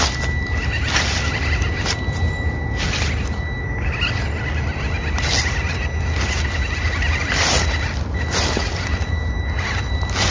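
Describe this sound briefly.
1/18-scale RC crawler's small electric motor and gearbox whining steadily as it crawls over leaves and grass, with a low rumble underneath.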